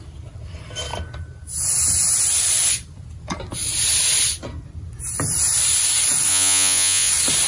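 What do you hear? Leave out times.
A hot carpet seaming iron being handled and set down on a towel over a carpet seam.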